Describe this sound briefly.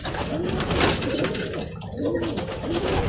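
Racing pigeon cooing.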